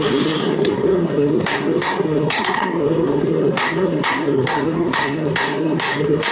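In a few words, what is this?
forging hammer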